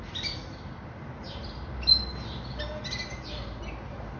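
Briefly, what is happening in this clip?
Caged pintagol, a pintassilgo × canary hybrid, giving scattered short high chirps.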